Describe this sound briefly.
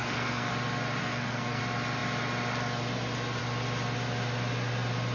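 Steady low hum with an even hiss: workshop room tone, with no distinct event standing out.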